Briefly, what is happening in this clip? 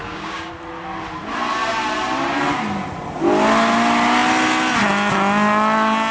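Rally car engines under hard throttle on a gravel stage, revving up through the gears and dropping at each shift, with gravel noise from the tyres.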